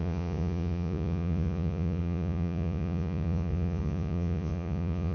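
Tractor engine running steadily: an even, unbroken low drone.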